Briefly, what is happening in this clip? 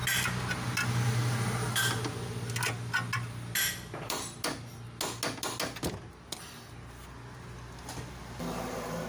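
Socket ratchet wrench clicking as a lower control arm bolt is turned.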